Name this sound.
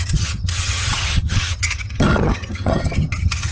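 spray paint can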